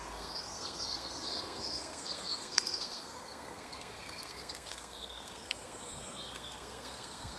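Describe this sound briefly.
Outdoor ambience of small birds chirping and twittering.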